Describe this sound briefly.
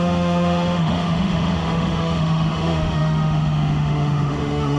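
Inline-four sportbike engine heard from onboard, with wind rushing across the microphone.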